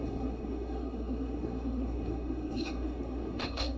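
Steady low hum in a quiet kitchen, with a few faint clicks and then two sharp clicks about three and a half seconds in, from handling a measuring spoon and vinegar bottle over a blender cup.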